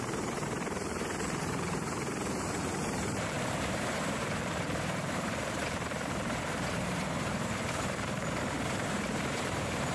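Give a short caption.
CH-53E Super Stallion heavy helicopter running on the ground with its rotors turning: a steady, loud rumble of rotor and turbine engines with a faint high whine over it.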